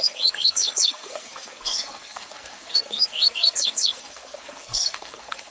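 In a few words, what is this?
seedeater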